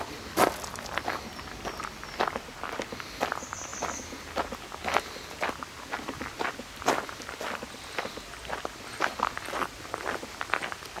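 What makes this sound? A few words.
footsteps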